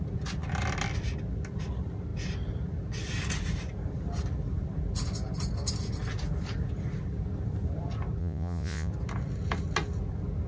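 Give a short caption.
Light, irregular scratching, rubbing and clicking of hand work on a wooden model-aircraft wing.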